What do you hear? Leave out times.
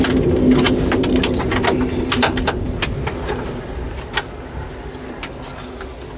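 Amtrak California Zephyr passenger train rolling through a tunnel.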